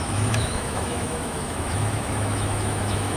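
Steady high-pitched insect drone over a faint low rumble, with a few short faint chirps.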